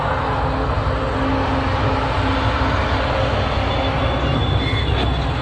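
A steady, low engine-like drone with an even background hiss.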